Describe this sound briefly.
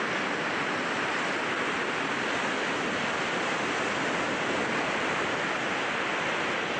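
Baltic Sea surf breaking on a sandy shore.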